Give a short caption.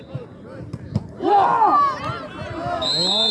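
Spectators and players shouting and cheering excitedly during a youth American football play.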